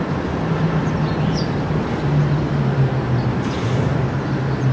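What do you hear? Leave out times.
Distant airport noise: a steady rumble and low hum of jet aircraft taxiing.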